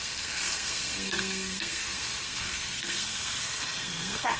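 Shredded jicama, carrot, tempeh and tofu sizzling in a pan as they are stirred, with a steady frying hiss and several sharp clicks of the spatula against the pan. The vegetables are being sautéed until they wilt.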